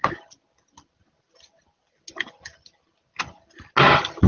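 Trading cards being handled on a table: a few faint clicks and taps of card edges, then near the end a louder rustle with a dull thump.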